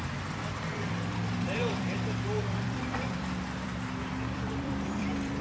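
Outboard boat engine idling steadily, a low even hum, with faint distant voices over it.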